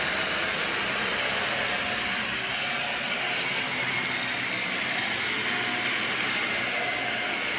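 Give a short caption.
Dyson Ball upright vacuum cleaner running steadily as it is pushed back and forth over carpet.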